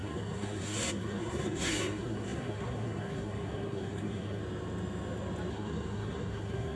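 Steady low drone of marine engine machinery with a constant hum. Two short hissing bursts come about a half and one and a half seconds in.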